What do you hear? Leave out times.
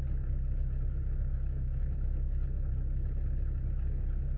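Excavator's diesel engine idling steadily, a constant low rumble with no change in revs.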